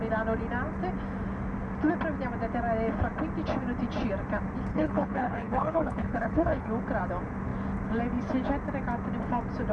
in aereo da Palermo a Milano stiamo cominciando la disceda per Linate.(Romanlux) edirol r-09hr